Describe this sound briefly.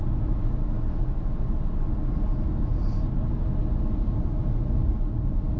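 Steady road and engine noise of a car being driven, heard from inside the cabin as a constant low rumble.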